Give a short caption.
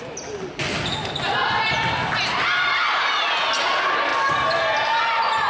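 Volleyball rally in an echoing gymnasium: several sharp smacks of the ball being served, passed and hit, over continual shouting and calling from players and spectators.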